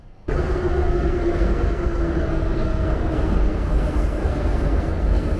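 Inside a St. Petersburg metro car running in a tunnel: a loud, steady rumble of wheels on rails with a steady motor hum over it, cutting in abruptly about half a second in after a quieter moment.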